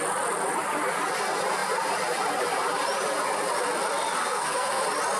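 Steady far-off engine noise, an even rumble without words that grows slightly louder.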